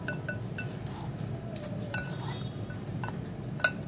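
A metal spoon and chopsticks clinking against a bowl while tossing shredded mango: a scatter of light, irregular clinks, each with a short ring, the loudest a little before the end.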